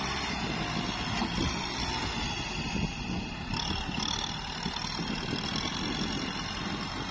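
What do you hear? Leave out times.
Small diesel farm tractor's engine running steadily under load as its front blade pushes through mud.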